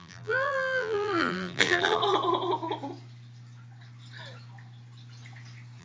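A young woman's wordless reaction of disgust to bad-tasting food: a drawn-out whining moan that rises and falls, then, about two seconds in, a louder, cracking outburst of strained laughing and gagging that dies away about a second later.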